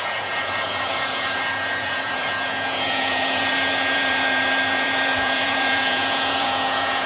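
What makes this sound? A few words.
hair dryer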